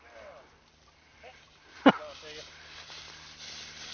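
Dry tall grass rustling and swishing steadily as someone walks through it, building from about halfway. A man's sharp shout of "Fetch" about halfway is the loudest sound.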